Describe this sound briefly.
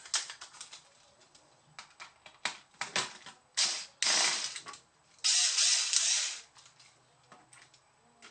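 Clicks, taps and snaps of plastic parts and tools as a laptop's screen panel is taken apart. Four short rasping bursts.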